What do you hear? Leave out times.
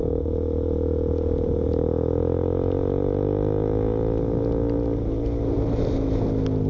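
KTM Duke motorcycle engine running through an exhaust with its baffle removed. It holds a steady engine speed.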